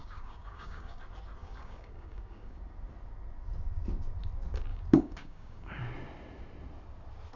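Teeth being brushed with a toothbrush: a scratchy scrubbing. A sharp knock about four and a half seconds in is the loudest sound.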